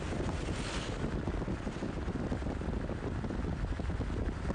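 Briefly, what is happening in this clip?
Double-stack container freight train rolling past: a steady rumble of wheels on rail, with wind buffeting the microphone.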